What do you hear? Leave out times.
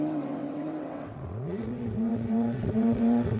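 BMW E46 engines revving and accelerating hard across several clips, their pitch climbing and falling again and again.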